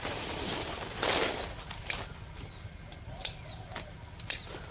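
Hand pruning shears cutting small side shoots on a young durian tree: a rustle of leaves and twigs, then three sharp snips about a second apart. Faint bird chirps in the background.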